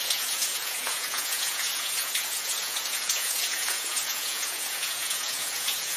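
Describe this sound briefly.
Steady rain falling: an even hiss with scattered sharper drop ticks.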